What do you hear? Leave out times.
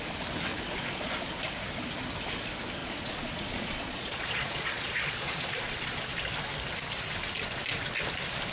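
Dripping and trickling water.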